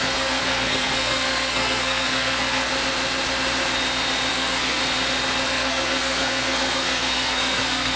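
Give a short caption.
Tractor-driven T5 soil machine running steadily: a constant engine drone with steady whining tones.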